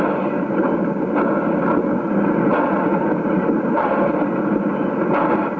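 Saddle-tank steam locomotive working a train: a steady rush of steam with a sharper exhaust beat about once a second.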